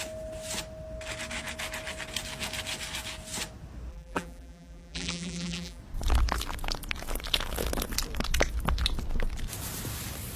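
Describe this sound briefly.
Close-up handling sounds: many crisp crunches, clicks and taps from foam pump bottles being pressed and paper face sheets being patted on the puppies.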